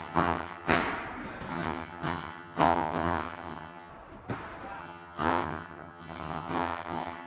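Padel rally: the ball popping off solid padel rackets and bouncing on the court and walls, a run of sharp hits about one or two a second with a short lull near the middle, each with a brief echo.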